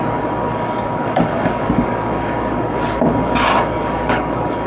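Wooden rolling pin knocking and rubbing against the rim of a baking pan as it is rolled across the edge to cut off the excess pie crust dough: two sharp knocks about two seconds apart, a few lighter taps, and a brief scrape near the end. A faint steady high hum runs underneath.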